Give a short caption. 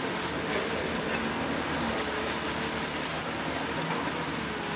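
Cat 340F UHD demolition excavator working under load: its Cat C9.3 diesel engine and hydraulics run steadily with a wavering whine, while the demolition attachment crushes concrete and masonry and rubble clatters down.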